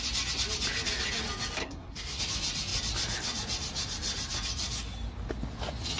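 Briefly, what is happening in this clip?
Hand-held wire brush scrubbing rust off a steel bumper reinforcement bar: a steady rasping scrub with a few short pauses.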